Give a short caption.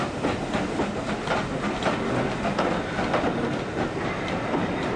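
Passenger coaches of a departing steam train rolling past close by, their steel wheels clattering rhythmically over the rail joints with a continuous rumble.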